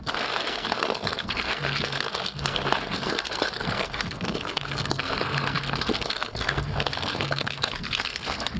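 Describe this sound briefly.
Crab and snail shells clattering against each other and against a stainless steel bowl as they are tossed by hand with a crumbly seasoning: a dense, continuous rattle of clicks and crackles.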